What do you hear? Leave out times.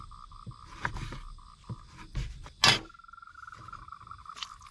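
Kitchen knife chopping meat on a wooden bamboo cutting board: irregular sharp knocks of the blade on the board.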